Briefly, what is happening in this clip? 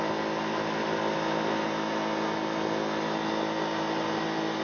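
Fox V5 ultralight's piston engine and propeller running steadily while taxiing after landing.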